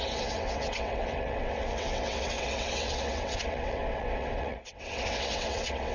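A small blade slicing down through thread wound tightly on a spool, a steady scratchy cutting sound. A few sharp ticks stand out, and it breaks off briefly a little past four and a half seconds in.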